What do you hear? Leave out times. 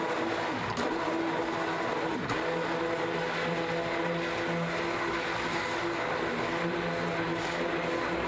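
Handheld stick (immersion) blender running continuously in a stainless steel pot, blending cold-process soap batter.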